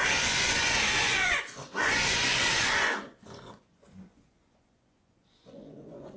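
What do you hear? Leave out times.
Domestic cat yowling.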